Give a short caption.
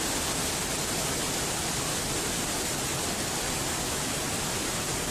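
Heavy rain falling steadily in a thunderstorm, a continuous hiss that swells a little now and then. A brief low thump comes late on.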